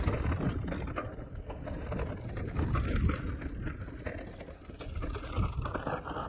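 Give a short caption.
Giant Reign E+ electric enduro mountain bike ridden down a rough trail: a continuous rolling rumble of tyres on the ground, with rattles and knocks, swelling and fading in loudness.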